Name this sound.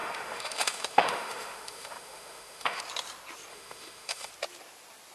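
gunshot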